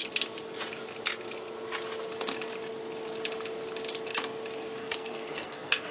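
Scattered clicks, knocks and small metal rattles of a Stihl chainsaw being taken apart by hand to remove its chain, over a steady hum.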